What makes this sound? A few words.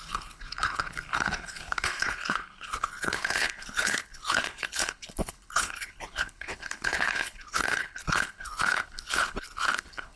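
chewing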